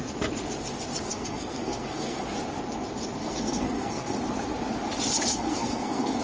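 Salt and pepper shaken from a shaker onto raw steaks: quick, fine rattling ticks of grains, with a louder shake about four and a half seconds in, over a steady low rush.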